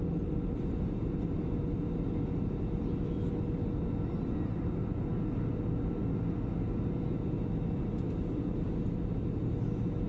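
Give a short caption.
Jet airliner cabin noise at cruise altitude: the steady drone of the turbofan engines and airflow, with a constant mid-pitched hum running through it.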